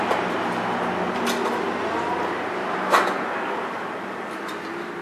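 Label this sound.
wire terminals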